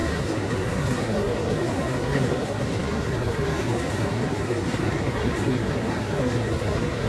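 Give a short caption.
Mercedes-Benz O500U city bus's diesel engine running steadily, heard from inside the passenger cabin as a constant low rumble.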